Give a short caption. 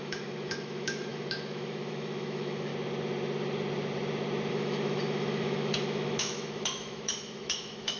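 Hammer tapping a chisel to bend out the locking disc (tab washer) on the lock nuts of a chain tightener bolt.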